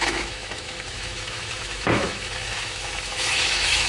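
Chicken pieces in tikka marinade sizzling in a non-stick frying pan, with one sharp knock about two seconds in. Near the end a silicone spatula scrapes and stirs them in the pan.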